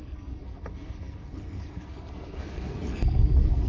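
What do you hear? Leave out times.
Renault Kwid being driven.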